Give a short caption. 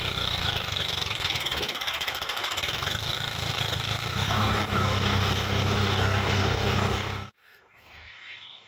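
Swaraj 855 FE tractor's three-cylinder diesel engine running loud under load as the tractor climbs a muddy bank.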